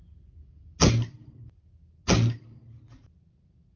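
Two shots from a .22 Weihrauch HW98 break-barrel spring-piston air rifle, about a second and a quarter apart. Each is a sharp crack followed by a short, low ring from the spring and piston.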